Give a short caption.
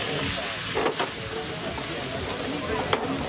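Chicken and vegetables sizzling and bubbling in a hot non-stick wok, with a slotted plastic turner stirring and knocking sharply against the pan a few times.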